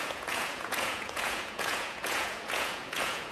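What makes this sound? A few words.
audience applause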